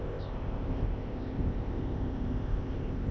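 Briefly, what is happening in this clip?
Steady road and traffic noise of a car driving on city streets.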